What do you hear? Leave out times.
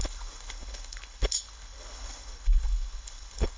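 Close-miked chewing of a chocolate ice cream wafer sandwich: soft crunches of wafer and wet mouth clicks scattered irregularly.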